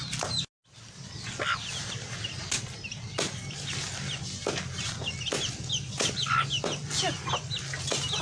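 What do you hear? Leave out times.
A large knife chopping taro stalks and leaves against a woven bamboo basket.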